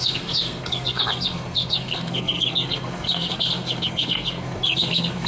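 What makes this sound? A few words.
chick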